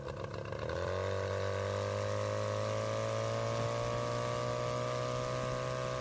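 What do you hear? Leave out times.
Small engine of a homemade ultralight backpack helicopter, first running with an even pulsing beat.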